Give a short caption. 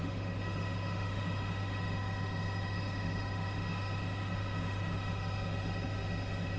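Steady drone of an aircraft in flight heard through the crew's intercom: a low hum with several steady tones above it, unchanging throughout.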